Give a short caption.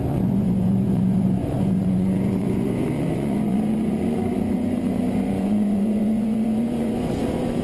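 V8 engine of an MGB GT V8 race car running hard at racing speed, heard from inside the cabin.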